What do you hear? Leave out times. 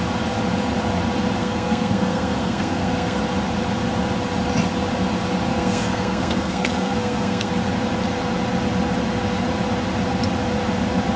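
Steady machine hum with a constant tone, like a small fan or motor running.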